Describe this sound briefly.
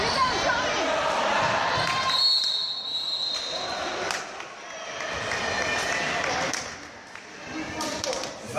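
Basketball game sounds in an echoing gym: a basketball dribbled on the wooden floor amid a crowd's shouting voices, with a few brief quieter dips.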